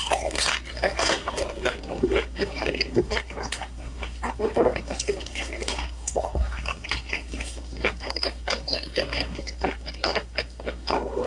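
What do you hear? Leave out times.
Chewing and biting into a pan-fried dumpling, many short crunchy clicks.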